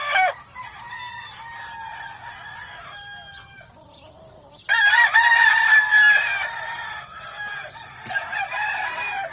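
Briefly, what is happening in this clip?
Gamecock roosters crowing.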